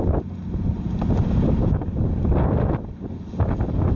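Wind gusting across the microphone over the steady low hum of a fishing boat's engine, with a few light knocks and clicks near the end.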